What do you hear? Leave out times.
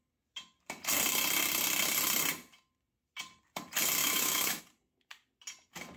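Impact wrench running in short bursts.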